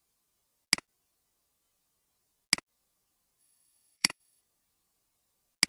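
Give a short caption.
Computer mouse clicking.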